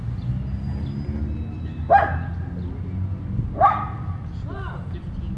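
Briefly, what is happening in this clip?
A dog barking.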